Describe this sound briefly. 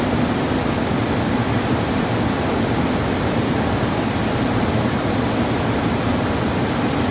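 Water rushing over a river dam's open spillway gates and weir: a steady, even noise that does not change.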